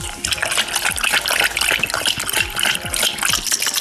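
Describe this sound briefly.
A blue-nose pit bull lapping water from a plastic dish.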